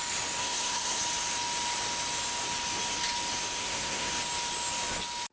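Bandsaw running and cutting Schedule 40 PVC pipe: a steady loud hiss with a constant whine, cutting off suddenly about five seconds in.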